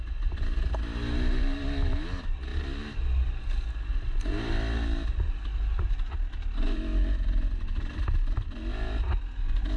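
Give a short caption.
Dirt bike engine being ridden on a rough trail, its pitch rising and falling again and again as the throttle opens and closes, over a heavy low rumble. Short clattering knocks from the bike running over the uneven ground come through all along.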